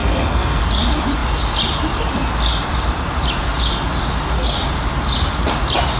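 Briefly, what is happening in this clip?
Garden songbird chirping.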